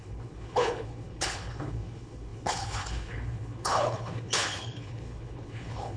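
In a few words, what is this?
wok spatula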